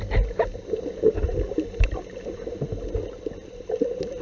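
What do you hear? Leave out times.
Muffled underwater water noise with gurgling and bubbling.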